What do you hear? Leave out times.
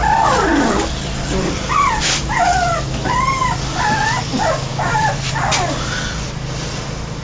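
Young puppies whimpering and yipping: a run of short, high cries that rise and fall in pitch, several in quick succession.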